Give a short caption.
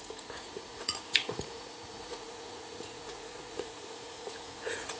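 A metal fork clinking and scraping against a glass bowl and a ceramic plate a few times.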